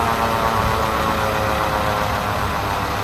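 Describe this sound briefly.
A fire engine's mechanical siren winding down.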